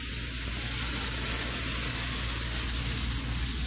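Tomix N-scale bullet-train model running on its track: a steady hiss of wheel noise, rather loud and swelling a little about a second in, with no buzzing or humming from the motor.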